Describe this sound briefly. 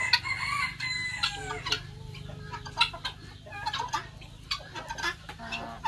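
A flock of chickens clucking.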